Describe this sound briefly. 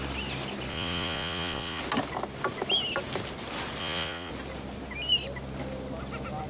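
Birds chirping in short repeated calls over a steady low mechanical hum.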